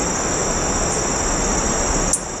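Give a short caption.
Steady, high-pitched insect chorus over a constant hiss.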